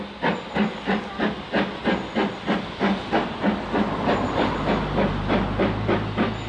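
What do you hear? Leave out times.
Steam locomotive exhaust working hard under way: rapid, even chuffs over a steady hiss of steam.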